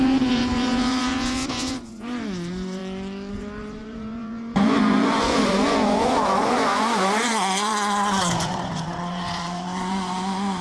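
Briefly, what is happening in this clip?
Ford Escort rally cars driven hard on a gravel stage, their engines revving up and down through the gears.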